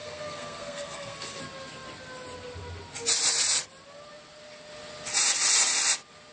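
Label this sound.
welding arc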